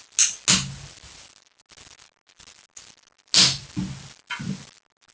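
K'nex plastic rods snapping into a connector: about half a dozen sharp plastic clicks, the loudest about three and a half seconds in, between quieter rattles of the pieces being handled.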